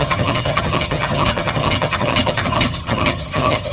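Old slow-running single-flywheel diesel engine (a "black engine" of the Ruston type) running steadily, its exhaust chuffing in an even, quick beat over a constant low hum. It is driving the tubewell pump through a flat belt.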